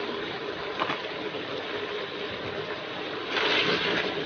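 Beef pieces sizzling in oil in a pressure cooker pot as they are fried dry, a steady sizzle, with a wooden spatula stirring. The stirring gets louder for a moment about three and a half seconds in.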